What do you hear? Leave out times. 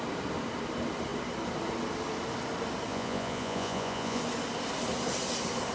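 A 700 series Rail Star Shinkansen train running past the platform.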